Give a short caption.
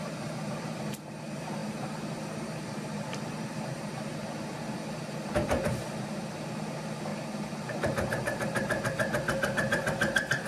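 Milling machine running with a boring head cutting a clearance scallop in a metal mounting foot, the quill hand-fed down.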